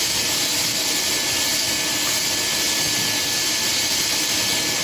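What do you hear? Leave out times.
Soot vacuum running steadily, its hose sucking soot and debris out of the base of a chimney, with a thin high whine over the rushing noise.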